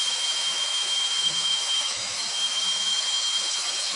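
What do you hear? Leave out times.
Hose-fed gas torch burning with a steady hiss as its flame heats a copper pipe fitting for soldering, with a thin high whistle running through it.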